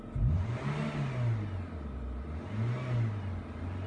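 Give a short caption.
Renault Laguna II engine being revved with the car standing: two quick blips.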